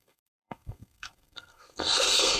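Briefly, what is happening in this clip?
Close-miked eating of a large piece of cuttlefish in wet sambal.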